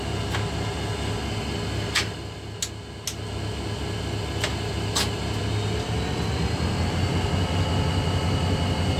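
EMD diesel engine of an HGMU30 locomotive running, heard from inside the cab. It idles with a steady low rumble, then grows louder with a slowly rising pitch as the throttle is notched up. Several sharp clicks come from the control handle being worked.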